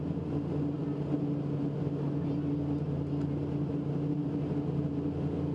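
Cabin noise of an Embraer EMB 120 Brasilia twin turboprop on approach: a steady drone from the engines and propellers, with a few constant low hum tones over a rushing background.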